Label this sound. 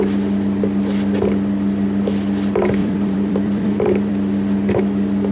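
stamp block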